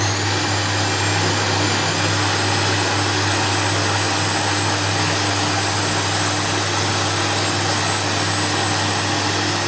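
Electric grinder with a tall stainless-steel jar running steadily, pulping soaked dried apricots, dried plums and tamarind: a constant low motor hum under a dense whirring rush.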